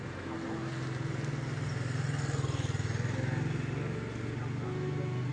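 A motor vehicle engine running close by, swelling over the middle few seconds and then easing off, with people talking over it.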